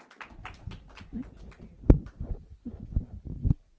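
Applause tapering off over the first second or so, then a run of dull low thumps and knocks, the loudest about two seconds in, with two more strong ones near the end.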